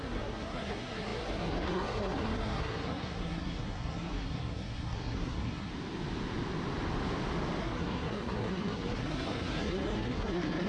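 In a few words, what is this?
ocean surf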